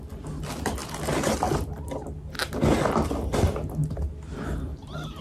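Young kittens eating wet food from small plastic bowls: irregular wet chewing and smacking with little clicks and scrapes of the bowls and the crinkle of a tissue, and a faint kitten mew a little after five seconds in.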